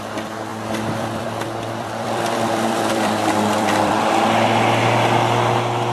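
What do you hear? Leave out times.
Greenworks 12-amp, 20-inch corded electric lawn mower running as it is pushed through tall grass: a steady motor hum under the rushing sound of the blade cutting.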